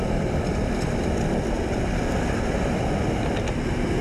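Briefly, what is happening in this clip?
Riding on a motor scooter: wind rushing over the microphone with the scooter's small engine humming steadily underneath.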